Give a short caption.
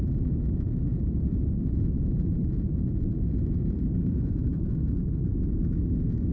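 Airbus A330-300's GE CF6 turbofan engines at takeoff thrust, heard from inside the cabin as a steady low rumble through the takeoff run and climb.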